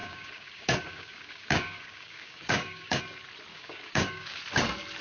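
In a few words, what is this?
cleaver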